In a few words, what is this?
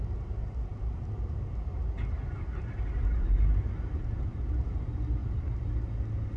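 traffic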